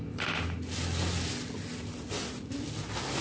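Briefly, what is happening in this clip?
Thin plastic shopping bags rustling and crinkling as groceries are handled and unpacked.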